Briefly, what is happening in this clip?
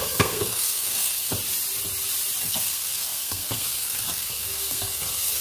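Sliced onion and carrots sizzling in hot oil in a frying pan while a spatula stirs and scrapes them around the pan.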